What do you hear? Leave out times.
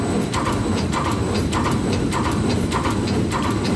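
Paper roll-to-sheet cutting machine running, with a steady rumble from its feed rollers and drive.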